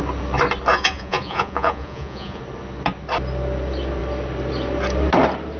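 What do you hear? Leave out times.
Metal clicks and clanks of a wrench turning the bolts of a Strut-Pro cutlass bearing puller, tightened to force the old cutlass bearing out of the prop-shaft strut.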